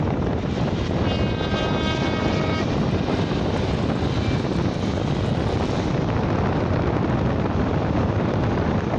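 Diesel tractor engines running as a line of tractors drives past close below, one after another, in a steady dense drone. A steady high-pitched tone joins in for about a second and a half shortly after the start.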